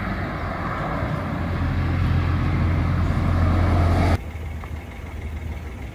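A motor vehicle's engine running, a steady low hum that grows gradually louder and then stops abruptly about two-thirds of the way through. After it, only faint outdoor background sound remains.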